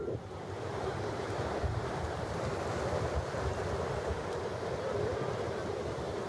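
Small surf waves washing up and hissing over a sandy shoreline, a steady wash, with some wind buffeting the microphone.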